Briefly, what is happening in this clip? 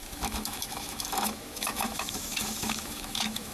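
Irregular clicks, taps and knocks from hand work on an old car seat while fitting a new seat cover, scattered unevenly with a few louder knocks.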